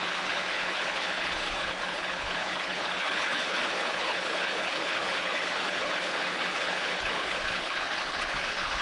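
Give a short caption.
Metal lathe running while the cutting tool machines the seal seat inside a cast-iron water pump housing, with a steady motor hum under the cutting. The cut finds a high and a low spot in the seat, a sign that the pump would have leaked.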